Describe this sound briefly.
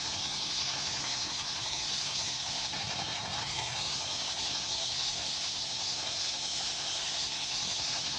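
Engine-driven circular sawmill running steadily.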